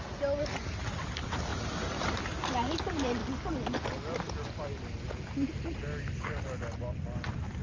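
Steady low rumble of wind and water on a rocky shoreline, with faint, indistinct voices and scattered sharp clicks.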